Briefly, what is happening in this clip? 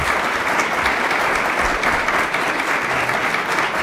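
An audience of several dozen clapping steadily and warmly, many hands making a dense patter with no break.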